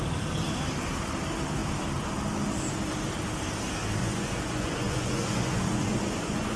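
Sany SY215C hydraulic excavator's diesel engine running steadily, a little louder for a couple of seconds near the middle.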